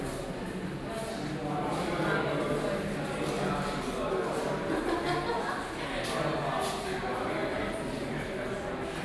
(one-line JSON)
{"title": "VTartsalon, Taipei - Exhibition Opening", "date": "2013-06-29 19:39:00", "description": "Exhibition Opening, Sony PCM D50 + Soundman OKM II", "latitude": "25.07", "longitude": "121.53", "altitude": "15", "timezone": "Asia/Taipei"}